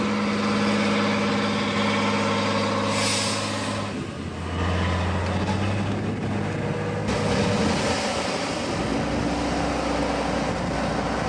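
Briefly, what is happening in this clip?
Tatra 813 8x8 truck's diesel engine labouring hard under load as it crawls up a steep slope.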